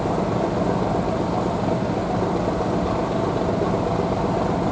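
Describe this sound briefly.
Floating crane barge's engine idling: a steady, unchanging drone.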